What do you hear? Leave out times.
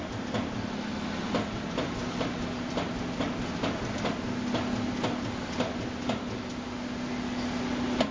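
A 55-ton Amada Coma 567 CNC turret punch press cycling, its ram striking again and again in sharp metallic knocks, often in quick runs. A steady machine hum runs underneath and drops out now and then.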